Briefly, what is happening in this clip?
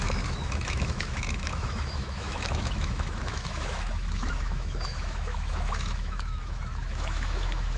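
Shallow sea water sloshing and splashing around a wader pushing an inflatable boat, under a steady low rumble of wind on the microphone.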